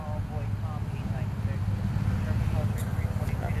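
Steady low rumble of street noise, with faint voices talking in the background.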